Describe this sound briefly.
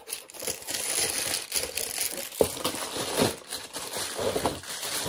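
Cardboard and plastic packaging rustling and crinkling as a boxed recording stand is opened.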